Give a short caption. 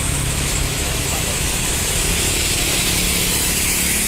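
Distant jet engines of a Boeing 777-300ER running as it taxis onto the runway for take-off: a steady low rumble with a hiss above it and a faint low hum.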